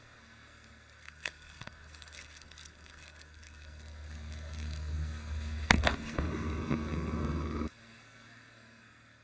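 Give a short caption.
Fishing boat's engines running underway, a loud steady low drone mixed with the rush of the wake.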